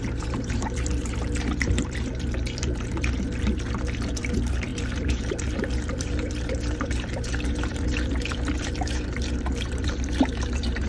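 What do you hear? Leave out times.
Evapo-Rust rust remover poured from its jug into a clear plastic tub over rusty steel tools: a continuous splashing pour.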